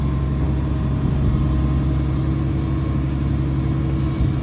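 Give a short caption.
Mack LEU garbage truck with a McNeilus Pacific front-loader body running.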